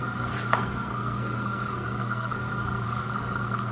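Steady room hum from a machine or appliance, with a brief light crinkle-and-tap about half a second in as hands grab the shrink-wrapped vinyl record and lift it off the wood floor.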